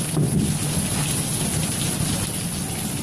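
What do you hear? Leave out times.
Steady rain falling on a concrete balcony, an even hiss, with a few brief knocks scattered through it.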